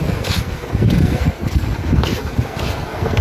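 Wind buffeting the camera microphone in uneven gusts, with footsteps on a wooden deck about twice a second.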